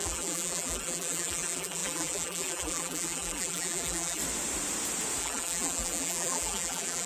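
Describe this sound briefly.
The Peguche waterfall: water falling in a steady, unbroken rush.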